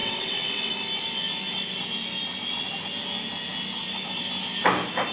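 UDI U801 toy RC helicopter's small electric motors and rotors running in flight, a steady high-pitched whine, with two sharp knocks close together near the end.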